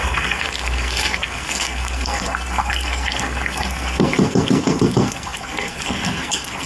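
Wooden spoon stirring a wet stew in a metal pot, with squelching, liquid sounds. A little past halfway the spoon knocks on the pot about eight times in quick succession, the loudest sound.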